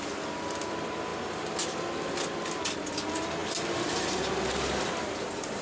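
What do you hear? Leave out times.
Scania OmniCity single-deck bus heard from inside the saloon as it accelerates.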